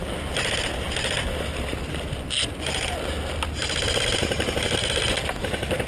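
Airsoft guns firing about five short full-auto bursts of rapid clicks, the longest lasting just under a second.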